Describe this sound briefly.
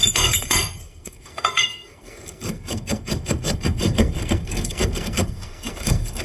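Heavy metal hammer striking a steel brick chisel in three quick bouts of ringing, metal-on-metal blows, chipping out the mortar around a face brick to loosen it.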